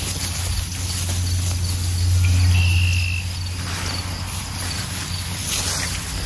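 Outdoor wind rumbling on the microphone, swelling about one and a half to two and a half seconds in, with faint rustling of tall grass as puppies move through it. A thin, steady high tone sounds for about a second midway.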